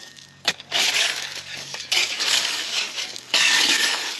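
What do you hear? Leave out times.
Gravel and stone clinking and scraping in irregular bursts, as gravel is pushed off concrete retaining-wall blocks.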